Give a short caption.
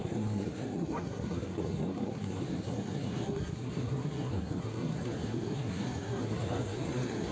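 Wind rushing over the microphone of a moving motorcycle, mixed with steady engine and road noise from the surrounding traffic.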